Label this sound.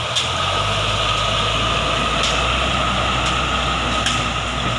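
truck engine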